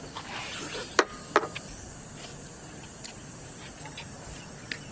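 Eating sounds: chewing and sucking on braised spicy chicken feet, with a few sharp clicks, two of them close together about one and a half seconds in.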